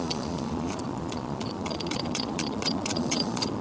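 Wood campfire crackling: scattered sharp pops and snaps, thicker in the second half, over a low steady hiss.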